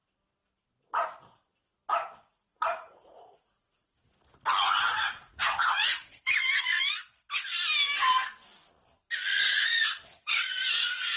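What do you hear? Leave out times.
Pet dog and cat calls.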